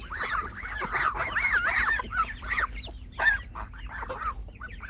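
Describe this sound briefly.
Farm poultry calling.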